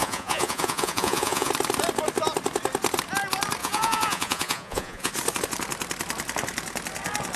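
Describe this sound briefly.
Several paintball markers firing fast strings of shots that overlap into a continuous rattle.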